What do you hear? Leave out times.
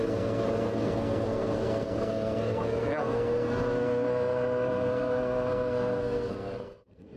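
Yamaha XJ6 inline-four motorcycle engine running steadily under way, with wind noise on the microphone.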